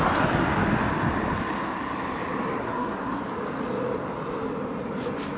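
Rushing background noise of passing traffic, loudest at the start and slowly fading, with a couple of faint clicks near the end.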